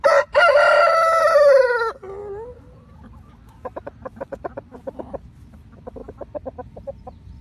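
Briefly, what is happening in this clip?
Roosters crowing.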